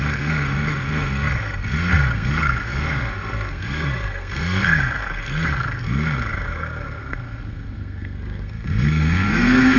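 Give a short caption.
240-horsepower Arctic Cat snowmobile engine revving up and down in quick throttle blips.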